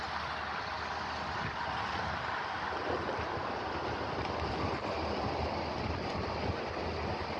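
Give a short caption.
Moving bus heard from inside the cabin: steady engine drone with road noise.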